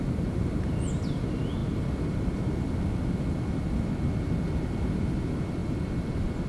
Ekosystémová stanice Lanžhot, Czechia - zvuk měřících přístrojů a vítr v korunách
Ekosystémová stanice je součástí evropské infrastruktury projektu ICOS (Integrated Carbon Observation System) začleněného do mezinárodní výzkumné infrastruktury ESFRI (European Strategy Forum on Research Infrastructures) stanice I. třídy součástí národní vědecko-výzkumné infrastruktury pro sledování uhlíku v ČR.
Jihomoravský kraj, Jihovýchod, Česko